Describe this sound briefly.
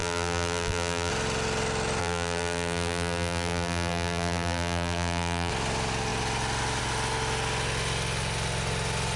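The stone splitter's power-unit engine running steadily under a constant load.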